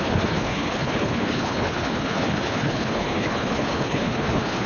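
Flash floodwater rushing down a street in a muddy torrent: a steady, loud, unbroken rush of water.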